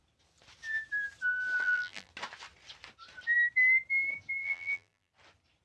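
A person whistling a short tune in clear held notes: three notes stepping down, then a pause and four notes stepping up. A few short knocks of handling sound come in between.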